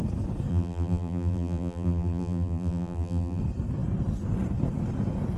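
Hose-fed propane torch burning steadily, a constant low rushing noise as its flame is held on a sheet-metal rose.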